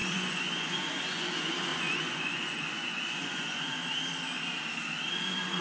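Crack Yak 55 model aerobatic plane's electric motor and propeller running in flight, a high whine that steps up and down in pitch as the throttle changes.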